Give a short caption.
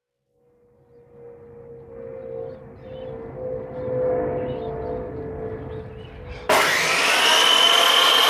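Ozito mitre saw cutting through a dried tree branch.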